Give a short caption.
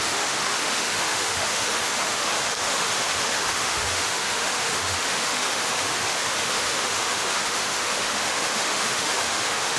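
Small mountain stream cascading over rocks: a steady rush of water.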